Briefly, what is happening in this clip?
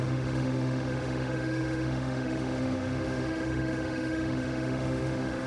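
A 40 hp outboard motor running steadily at speed, pushing the boat along.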